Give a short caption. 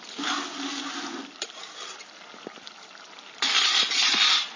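A metal spatula stirring and scraping in a metal wok of simmering curry, with scattered clinks against the pan.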